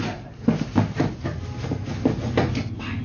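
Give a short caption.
Cardboard carton flaps and plastic wrapping rustling and knocking as a packed item is handled and pushed into the box, in an irregular run of crinkles and taps.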